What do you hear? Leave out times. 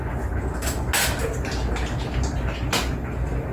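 Sharp clicks and knocks of an AirForce Texan SS air rifle's parts being handled and fitted together by hand: three distinct clicks.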